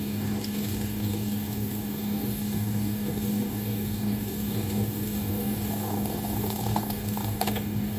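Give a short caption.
Small battery-powered ladybug cat toy running on a tile floor, its tiny motor giving a steady buzz.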